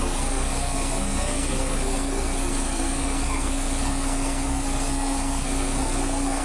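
Sakai SV515D single-drum road roller's diesel engine running steadily as the machine rolls along, a loud even engine noise with a continuous hum through it.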